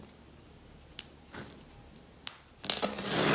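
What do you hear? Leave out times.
Dry, brittle retro soap shards crunching and crackling as hands rake and squeeze through a heap of broken soap. Dense crackling comes in spells, with quieter stretches of scattered clicks between them.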